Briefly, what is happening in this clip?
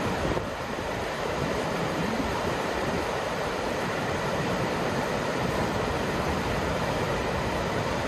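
Kurobe Gorge Railway trolley train running, a steady rail-and-wheel rush with a few heavier low surges.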